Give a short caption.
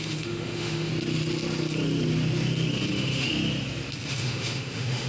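Stick (arc) welding on a steel engine crossmember: the electrode arc crackles and sizzles in short bursts, striking and breaking off again and again, over a steady low hum.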